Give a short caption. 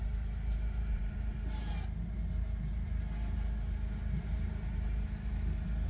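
ZW50 wheel loader's diesel engine idling steadily, heard from the cab.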